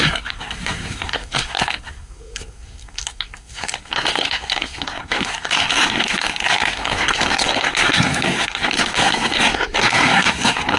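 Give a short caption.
Clear plastic film wrapping being crinkled, rustled and torn off.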